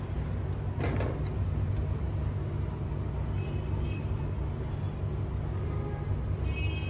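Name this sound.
background rumble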